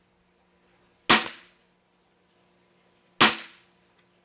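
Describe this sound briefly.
Three shots from a Diana Stealth .22 break-barrel air rifle fitted with a moderator.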